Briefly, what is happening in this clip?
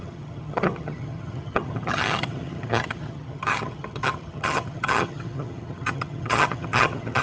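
Hand ratchet with socket clicking stroke after stroke as a bolt on the engine's top cover is turned out.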